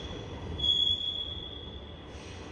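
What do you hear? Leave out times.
Toronto Rocket subway train approaching through the tunnel, a steady low rumble of the train on the rails.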